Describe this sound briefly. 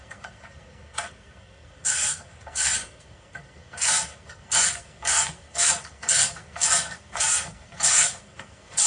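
Ratchet wrench tightening a bolt on a throttle body bracket. A few scattered light clicks.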